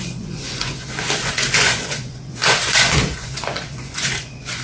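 Paper packet of baking soda crinkling and rustling as a small plastic spoon scoops powder out of it, in short irregular bursts, the loudest about three seconds in.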